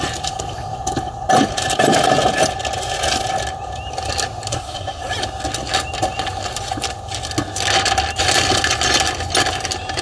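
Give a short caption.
Scattered metallic clinks and knocks of hand tools and engine parts being handled.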